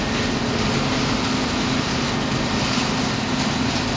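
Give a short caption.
VENTI OELDE industrial exhaust system's extraction fans running: a steady, loud rush of air with a constant low hum.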